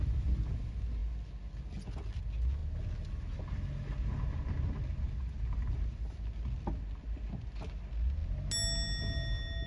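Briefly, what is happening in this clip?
Kei van driving slowly over a gravel track.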